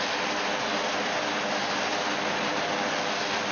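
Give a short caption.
Twin turboprop engines of a Dornier 228 running steadily and loudly, propellers turning, as the plane turns on the runway and holds at the threshold before its take-off roll.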